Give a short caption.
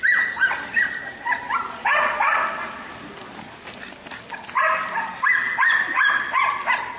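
Border Collie barking in rapid runs of short, high barks, four runs with short pauses between them.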